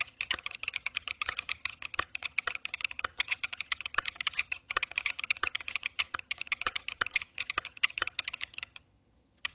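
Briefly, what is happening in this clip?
Steady, fast typing on a mechanical keyboard fitted with Akko CS Lavender Purple tactile switches.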